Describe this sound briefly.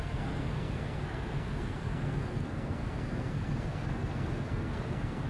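Steady low rumble of the Shin Nihonkai Ferry car ferry Lavender under way, heard from its open upper deck, with wind noise mixed in.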